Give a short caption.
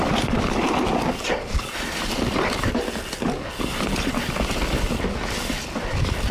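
Mountain bike ridden over a rough dirt trail: an irregular, continuous clatter of knocks and rattles from the bike as it rolls over roots and bumps, over a low rumble of tyres on the ground.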